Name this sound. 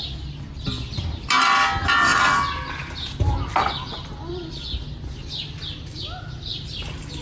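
tap water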